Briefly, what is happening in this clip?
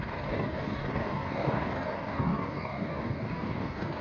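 Light helicopter's rotor and engine running loud and steady as it flies in, hovers low and sets down, the low end pulsing unevenly throughout.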